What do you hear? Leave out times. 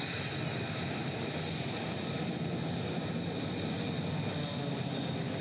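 F-35A's Pratt & Whitney F135 turbofan running as the jet taxis: a steady loud whine over a dense low rumble.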